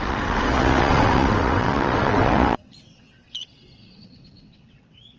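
A passing road vehicle's rushing noise, growing louder and then cut off abruptly about two and a half seconds in. Afterwards a quiet outdoor background with a few short, high, rising bird chirps.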